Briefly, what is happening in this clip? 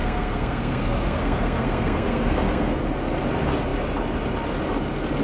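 Two Victorian Railways T class diesel-electric locomotives running light engine past at low speed, their diesels running steadily.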